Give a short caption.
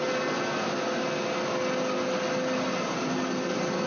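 Wasino TH-102 CNC lathe running: a steady machine hum with a steady mid-pitched tone and a lower tone that comes and goes.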